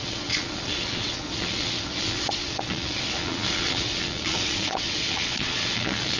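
Sharp, irregular clicks and taps of cats' paws and claws on a treadmill belt and its plastic deck, about six in all, over a faint steady hum.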